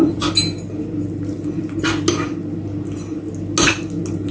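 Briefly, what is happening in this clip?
Metal spoon stirring cornstarch into a little water in a ceramic bowl, clinking and scraping against the bowl at irregular intervals. A steady low hum runs underneath.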